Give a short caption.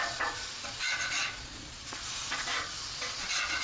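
Seasoned chicken breasts sizzling in oil on a propane steel flat-top griddle while a metal spatula scrapes and taps the steel, flipping them over.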